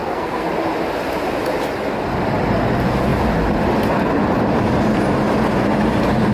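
Road traffic on a city street: a steady rumble of engines and tyres that grows louder, with a vehicle engine running close by in the second half.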